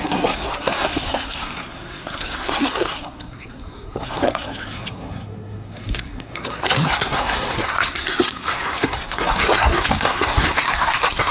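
A small hooked rainbow trout splashing at the surface of a creek as it is reeled in and scooped into a landing net. Water sloshes and trickles with scattered sharp splashes, busiest in the second half.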